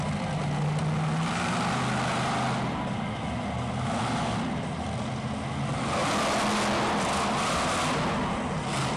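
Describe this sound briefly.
Monster truck engine, a supercharged big-block V8, revving hard in repeated rises and falls as the truck drives across the arena floor and climbs over crushed cars.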